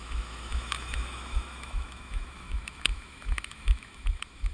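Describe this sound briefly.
Running footfalls carried through a body-worn action camera.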